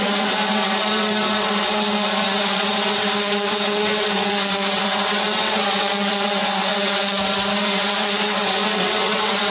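Quadcopter drone hovering close by, its four propellers giving a loud, steady buzzing whine that holds one pitch.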